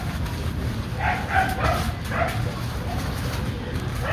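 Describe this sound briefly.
A dog barking in short bursts.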